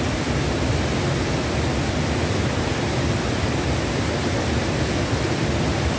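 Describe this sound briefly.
Flowing river water: a steady, unbroken rush.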